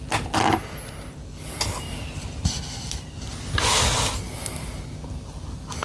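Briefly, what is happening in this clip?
Craft tools clicking and knocking on a work mat.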